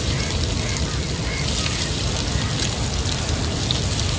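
Fish sizzling as they fry in hot coconut oil: a steady crackling hiss that turns brighter just after the start, over a low rumble underneath.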